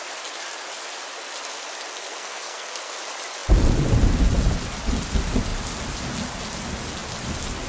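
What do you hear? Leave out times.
Steady rain falling.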